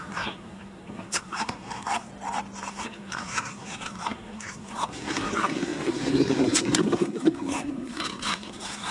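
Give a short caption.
Freezer frost being crunched and chewed, a run of irregular crisp crunches.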